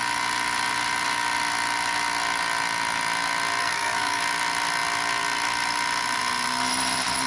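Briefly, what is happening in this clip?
Electric rotohammer drilling into a concrete slab, running steadily.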